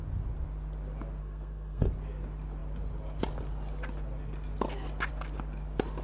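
Tennis rally: sharp pops of racket strings striking the ball and of the ball bouncing on the court, about five of them, roughly a second apart.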